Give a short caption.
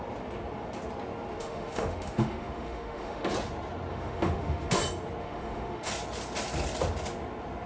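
Kitchen clatter: scattered clinks and knocks of utensils against pots and dishes, about ten separate strokes, over steady background noise.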